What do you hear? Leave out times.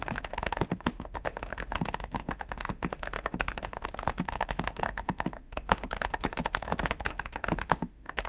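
Fast typing on a mechanical keyboard with a Lego-brick case, AKKO Cream Yellow linear switches and Cherry-profile PBT keycaps.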